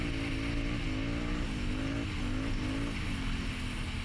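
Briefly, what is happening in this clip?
2016 Can-Am Renegade 850 ATV's V-twin engine through a Yoshimura aftermarket exhaust, running steadily under way.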